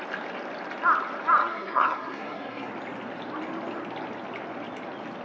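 A crow cawing three times in quick succession, about half a second apart, over a steady rushing background.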